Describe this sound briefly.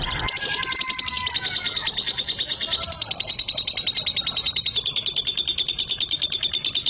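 Songbird tutor recording: one long, very fast, high-pitched trill at a steady pitch.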